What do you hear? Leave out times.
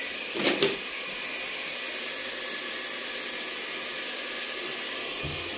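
Makita electric heat gun running steadily, its fan blowing hot air as a test load.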